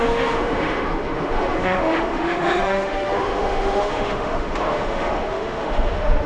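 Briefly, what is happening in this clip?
A pack of GT200 touring race cars accelerating out of the first corner, several engine notes at different pitches rising together.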